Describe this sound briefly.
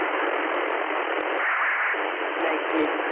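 UHF CB radio receiving a weak, noisy transmission through a repeater.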